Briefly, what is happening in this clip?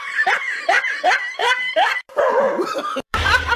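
People laughing.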